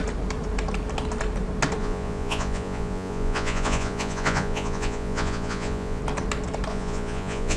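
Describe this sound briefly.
Typing on a computer keyboard: faint key clicks in irregular bursts, with short pauses between them, over a steady faint hum.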